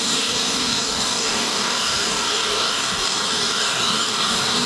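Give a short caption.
Plasma cutter torch cutting a round hole through square steel tubing.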